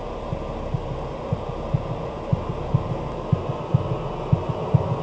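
Heartbeat-like low thuds, paired and about once a second, growing louder over a steady low drone.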